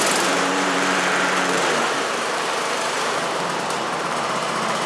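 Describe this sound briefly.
Troy-Bilt Bronco riding mower's engine running steadily while the blade engagement lever is worked, putting the new deck belt and blades under drive.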